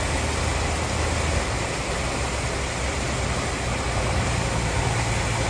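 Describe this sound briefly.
Steady ambient noise: a low rumble under an even hiss, with no distinct events.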